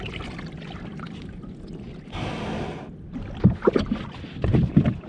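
A plastic fishing kayak coming ashore on a sandy beach. Water washes around the hull, there is a brief scraping hiss of the hull sliding up onto the sand, then a string of knocks and scuffs as the paddler gets out and handles the kayak.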